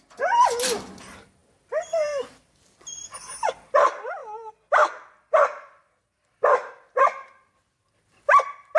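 Samoyed barking about a dozen times in short, high barks at an uneven pace, some coming in quick pairs.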